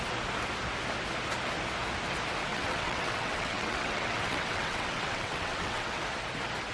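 Heavy rain falling steadily on the woods and wet concrete patio, an even hiss, with a few separate drops ticking now and then.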